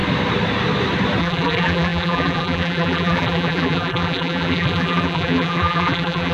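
Steady drone of heavy cargo-handling machinery running during a crane lift, with a constant low rumble and a steady hum over it.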